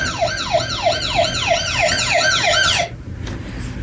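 Police car siren on a fast yelp, about three quick sweeps a second, heard faintly; it cuts off about three seconds in.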